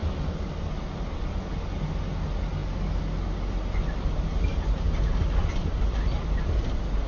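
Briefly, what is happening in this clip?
Shuttle bus running, a steady low engine and road rumble heard from inside the bus.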